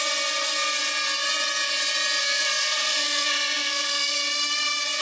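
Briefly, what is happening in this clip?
Small quadcopter built from Tello drone parts on a racing-drone frame, hovering: its motors and propellers give a steady, multi-toned whine.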